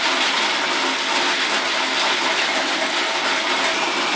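Small electric food processor with an S-shaped blade running steadily, chopping soaked walnuts and dried apricots together into a coarse paste.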